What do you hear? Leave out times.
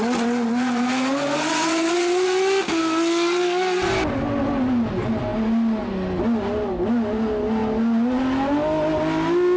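BMW S38 straight-six race engine, de-stroked to 3.3 litres and revving to about 10,500 rpm, driving the car hard under full load. Its pitch climbs, steps and drops back again and again through gear changes and corners.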